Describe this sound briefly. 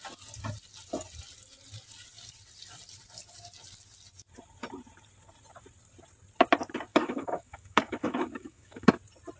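Bread triangles frying in hot oil, sizzling with a steady hiss.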